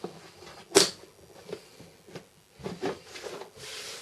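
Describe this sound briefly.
Hollow hard-plastic case being handled and shifted on a wooden workbench: scattered knocks and scrapes.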